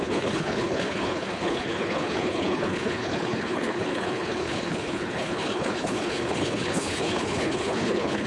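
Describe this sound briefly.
Freight train cars (tank cars and covered hoppers) rolling past close by: a steady, loud rumble and clatter of steel wheels on the rails.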